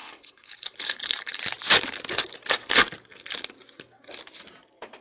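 Foil wrapper of a 2014 Panini Prizm football card pack being torn open and crinkled by hand: a dense crackling that peaks about two and three seconds in, then thins to a few lighter crinkles.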